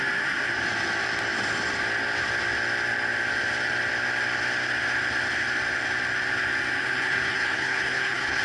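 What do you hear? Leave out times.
Romet CRS 50/80 motorcycle's small single-cylinder engine running while riding.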